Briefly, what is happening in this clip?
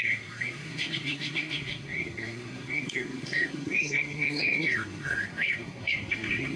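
Caged green leafbird (cucak ijo) singing loudly: runs of quick chirps and rapid trills, phrase after phrase with short breaks.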